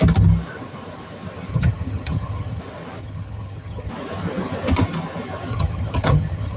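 Computer keyboard keystrokes: a short quick run of typing at the start, then single key presses spaced a second or more apart.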